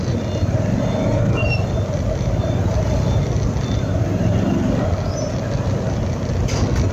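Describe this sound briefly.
Dense slow traffic of idling diesel trucks and small motorcycle engines, heard from a motorcycle filtering between lorries at walking pace.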